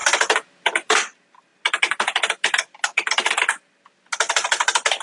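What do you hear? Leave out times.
Typing on a computer keyboard: quick runs of keystrokes broken by short pauses, with a few single, sharper key presses in between.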